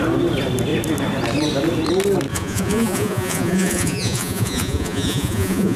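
Indistinct voices talking in the background with birds chirping now and then, and a few sharp clicks.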